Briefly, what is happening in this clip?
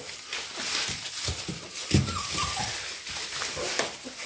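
Golden retriever puppies scrambling in a wooden whelping box lined with shredded paper: paper rustling and paws knocking and scratching on the boards.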